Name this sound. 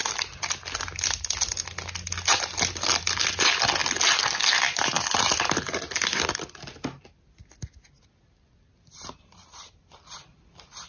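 foil wrapper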